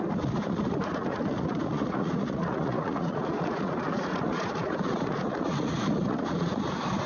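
Jet engines of a Boeing 787-9 Dreamliner at takeoff thrust during the takeoff roll, heard from a distance as a steady rushing noise, with wind on the microphone.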